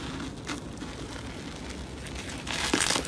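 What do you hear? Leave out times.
Slime squeezed and kneaded by hand, crackling and popping in quick, irregular bursts.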